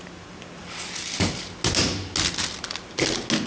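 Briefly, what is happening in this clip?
A Lego toy hot rod tumbling down carpeted stairs and landing on a wooden floor.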